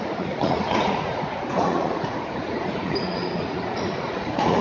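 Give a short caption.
Badminton rally.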